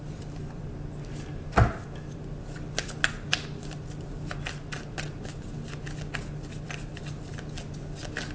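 A deck of tarot cards being shuffled by hand, a string of quick papery ticks and slaps, with one louder thump just under two seconds in. A steady low hum runs underneath.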